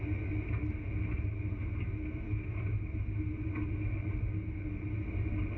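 A vehicle driving on an unpaved dirt road: a steady low rumble of engine and tyres with a constant hum, and a few faint clicks scattered through it.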